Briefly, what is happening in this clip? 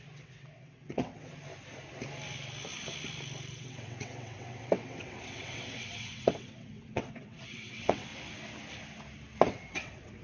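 Hoes and a pickaxe chopping into stony earth while digging a foundation by hand: about ten sharp, irregularly spaced strikes. A steady low hum runs underneath.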